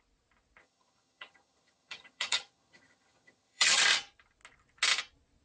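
Amazon parrots knocking and rattling hard toys against a glass tabletop: a few light clicks, then short clattering rattles, the loudest about three and a half seconds in and another about a second later.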